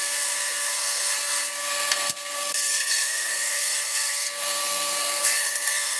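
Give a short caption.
Hitachi table saw running with a steady whine while its circular blade rips a wooden beam lengthwise.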